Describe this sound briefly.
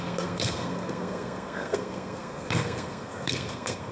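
A basketball bouncing on pavement.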